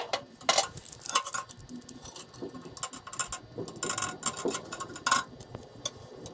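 A mini tube cutter being fitted onto and turned around a thin aluminum tube to cut it, giving a run of small, irregular metallic clicks and scrapes. The clicks thin out in the last couple of seconds.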